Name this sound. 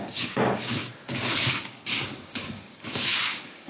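spatula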